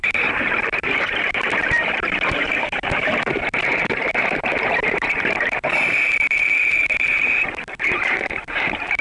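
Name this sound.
scuba regulator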